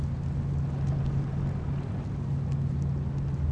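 Motorboat engine running steadily under way, a low even drone.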